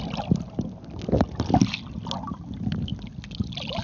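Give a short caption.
Water sound picked up by a phone held underwater, muffled, with scattered irregular clicks and knocks.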